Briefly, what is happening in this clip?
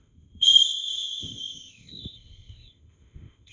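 Dog-training whistle blown in three blasts.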